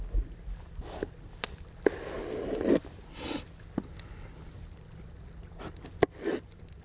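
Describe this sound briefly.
Kitchen knife slicing firm vegetables (lotus root, carrot, eggplant) on a wooden cutting board: irregular crisp cuts, each ending in a knock of the blade on the board, with some scraping.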